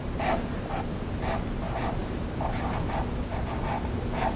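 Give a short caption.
Marker pen writing on paper: faint, short strokes of the tip across the sheet, coming at an uneven pace as letters are formed.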